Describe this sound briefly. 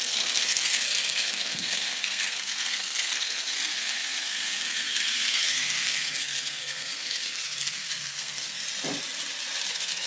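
Battery-powered Plarail 200 Series Shinkansen toy train running on plastic track: a continuous rattling clatter of its motor gearbox and plastic wheels on the rails, growing louder and softer several times as it circles.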